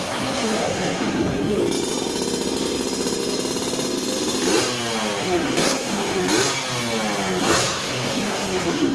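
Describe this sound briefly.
Yamaha RX-King two-stroke single-cylinder engine running through a handmade stainless racing expansion-chamber exhaust, blipped in quick revs that rise sharply and fall back. There are three bursts of blips, with steady idling between them.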